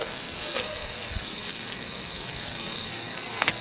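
Steady outdoor background hiss, with a few faint light clicks and rustles of hands working a braided cord around a rolled wool blanket.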